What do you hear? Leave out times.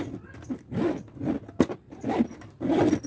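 Hard-shell suitcase zipper being zipped back and forth in short strokes, about nine in all, working the freshly repaired zipper.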